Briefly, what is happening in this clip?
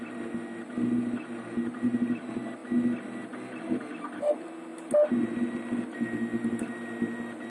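Prusa 3D printer's stepper motors whining in shifting tones as the print head moves back and forth laying down infill.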